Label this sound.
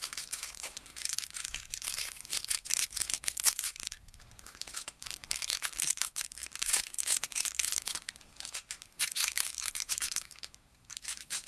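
candy wrapper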